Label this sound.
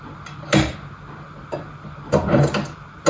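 pendulum clock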